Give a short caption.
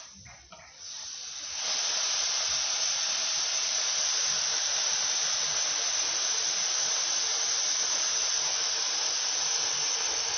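Steam hissing from a traditional stovetop pressure cooker under pressure.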